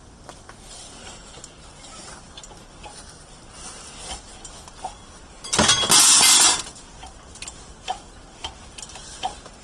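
Scattered light metallic clicks and taps from handling a golf cart engine's crankshaft and crankcase half on a shop press, with a louder noisy rush lasting about a second, about five and a half seconds in.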